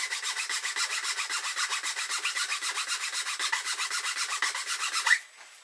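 Small triangular file rasping rapidly back and forth across a wooden crossbow stock, about seven strokes a second, cutting a groove for a nail to sit in. The filing stops about five seconds in.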